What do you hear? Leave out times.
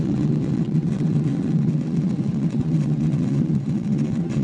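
Boeing 777-200's twin Rolls-Royce Trent turbofan engines at takeoff thrust, heard inside the passenger cabin.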